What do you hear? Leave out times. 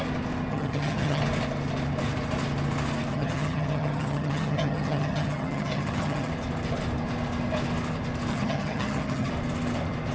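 Scania L94UB city bus heard from inside the passenger cabin while driving: its diesel engine runs steadily with a ZF automatic gearbox whine, and light rattles and clicks come from the interior.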